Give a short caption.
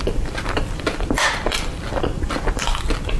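Close-miked chewing and biting of toasted bread, with irregular crunches and small mouth clicks.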